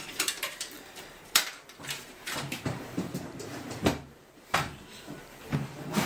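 Irregular clacks and knocks of hands moving cables and parts inside a sheet-steel desktop computer case, with sharper knocks about one, three and a half and four and a half seconds in.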